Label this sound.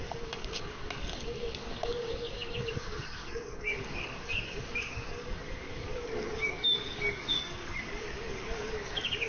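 food mixing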